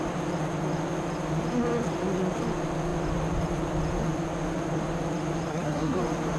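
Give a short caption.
Many honey bees buzzing at a hive entrance: a steady, even hum from the crowd of bees.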